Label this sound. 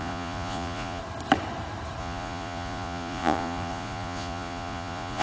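stacking cups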